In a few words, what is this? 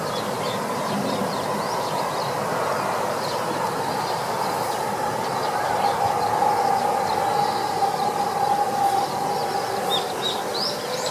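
bullet train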